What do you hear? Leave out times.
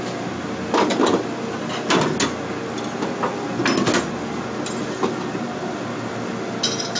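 Kitchen utensils clattering against a stainless steel work table: several sharp metallic clacks in three short clusters.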